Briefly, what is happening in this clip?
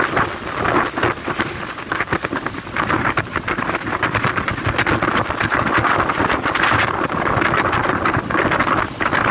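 Wind buffeting the phone's microphone on the deck of a ship in rough sea, with the rush of white water along the hull.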